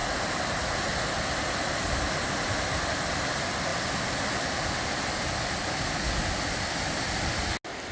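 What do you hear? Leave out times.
Mountain river rushing over a rocky bed, a steady roar of water, with wind buffeting the microphone.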